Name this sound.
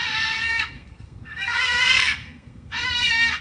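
baby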